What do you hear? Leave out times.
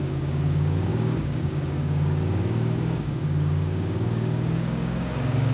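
Yamaha MT-07's parallel-twin engine, breathing through a Black Widow race exhaust, revving hard under load on a dyno.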